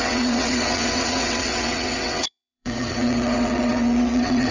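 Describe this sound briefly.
Steady whine of a CNC milling machine's spindle motor running over a wooden casting pattern, the level shifting a little as it works.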